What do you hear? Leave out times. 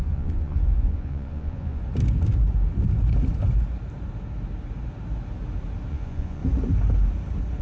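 Steady low rumble of a car driving on city streets.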